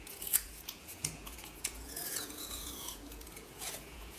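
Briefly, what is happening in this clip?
Adhesive tape being pulled off its roll and pressed onto a cylinder.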